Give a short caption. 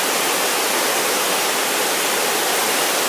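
A waterfall in high flow.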